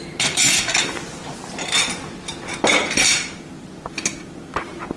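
Metal spoon scraping and clinking against a small glass bowl while stirring a thick spice paste, in several short scraping bursts over the first three seconds or so, followed by a few light knocks.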